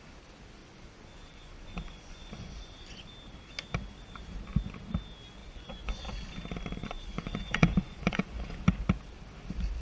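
Skis sliding over packed, groomed snow as the skier gathers speed, with scattered sharp knocks and clicks from the skis, poles and gear. A faint, thin, high-pitched whine comes and goes through the middle.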